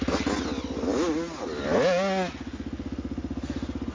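Yamaha YZ85 two-stroke dirt bike engine running close by with a steady pulsing beat, revving up from about a second in and falling back at about two and a half seconds.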